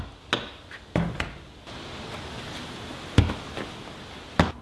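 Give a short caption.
An Australian rules football bounced on concrete paving and slapping into hands: a string of sharp, irregular thuds, some in quick pairs.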